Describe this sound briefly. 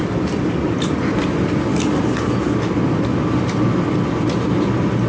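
Steady low machine hum, with a few faint clicks as flatbread is torn and eaten by hand.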